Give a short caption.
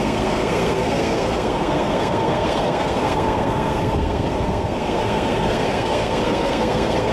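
Motorcycle engine running at steady cruising speed, mixed with a constant rush of wind on the microphone; the engine pitch drifts slowly up and down with small changes in throttle.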